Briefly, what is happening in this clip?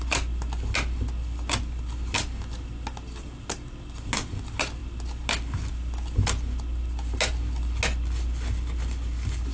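Stiff chrome trading cards being flipped through by hand, a sharp click each time a card is moved onto the stack.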